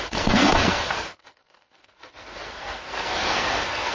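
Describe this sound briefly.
Steady hiss of rain.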